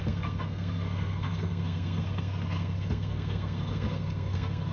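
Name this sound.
truck engine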